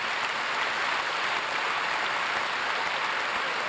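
A large hall audience applauding steadily after a speech ends: dense, even clapping.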